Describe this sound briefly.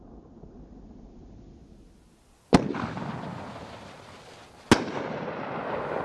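Big Bad Wolf consumer fireworks cake firing its shots.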